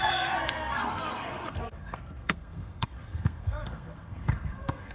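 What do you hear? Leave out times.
Men's outdoor volleyball game.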